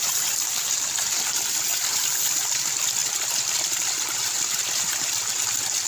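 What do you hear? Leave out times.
A small spout of water falling into a shallow ditch pool with a steady splashing trickle, and now and then a splash from hands working in the muddy water.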